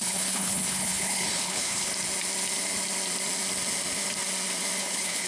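Steady hiss of steam escaping from a 1½-inch-scale live-steam Pacific locomotive, with a low steady hum underneath.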